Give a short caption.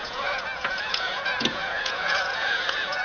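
A flock of birds calling continuously, many overlapping calls at once, with a few sharp knocks and clicks among them.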